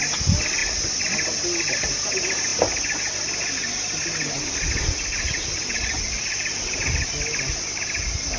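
Forest insects calling: a steady high whine under a pulsed, trilling chirp that repeats about twice a second, with occasional low thumps.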